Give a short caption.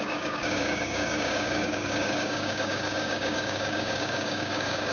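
Machine tools running steadily.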